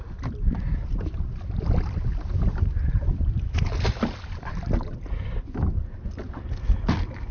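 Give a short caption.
Knocks and thumps of someone moving about and handling gear in a fishing boat, over a steady low rumble of wind on the microphone.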